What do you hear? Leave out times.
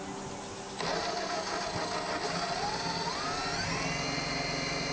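Electric drill drilling a hole through a go-kart seat.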